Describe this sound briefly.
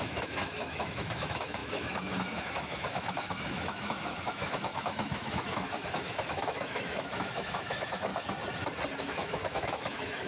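A Pakistan Railways ZCU-20 diesel-electric locomotive passes close by with its engine running.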